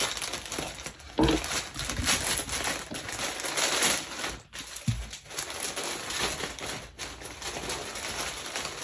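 Plastic shipping bag crinkling and rustling as it is handled, with a sharp thump about a second in and a softer thud about halfway through.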